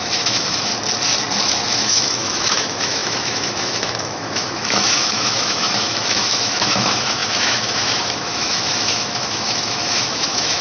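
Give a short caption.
Clear plastic food-prep gloves crinkling and a wet minced pork mixture squelching as hands knead and squeeze it into patties over a stainless steel bowl, a steady crackle with many small clicks.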